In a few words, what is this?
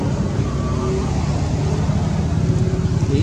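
vehicle engine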